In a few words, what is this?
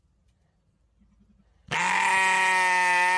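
sheep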